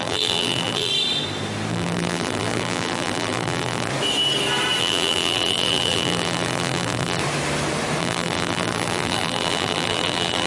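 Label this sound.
traffic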